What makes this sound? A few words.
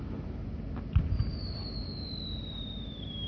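fireworks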